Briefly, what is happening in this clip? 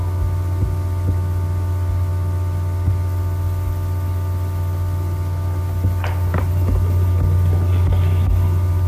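Steady low electrical hum with a stack of steady overtones, broken by scattered faint clicks from a computer mouse.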